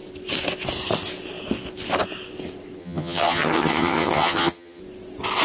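Rustling and light clicks as small plastic toy figures are handled and set down, with a denser crinkly rustle lasting about a second around halfway through.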